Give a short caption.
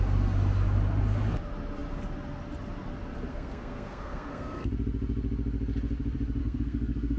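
Steady low mechanical hum with a few held tones.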